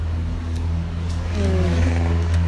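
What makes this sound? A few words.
engine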